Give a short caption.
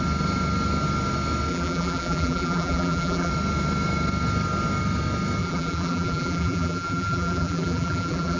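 Helicopter cabin noise: a steady turbine whine over a low engine and rotor rumble.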